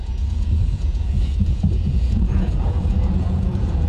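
Low, steady rumble of road and wind noise inside the cabin of a Tesla Model S Plaid travelling at about 100 mph.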